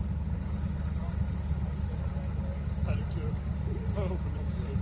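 A Corvette Z06 and a Fox-body Mustang idling side by side at the start line, a steady low engine sound with no revving. Faint voices of onlookers come through about midway.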